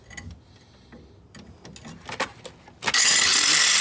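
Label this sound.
angle grinder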